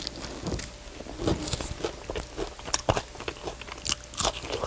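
A person biting into and chewing sauce-coated fried chicken close to the microphone, with faint, scattered crunches.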